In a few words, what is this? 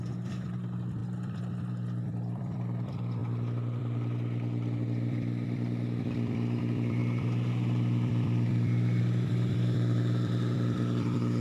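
combine harvester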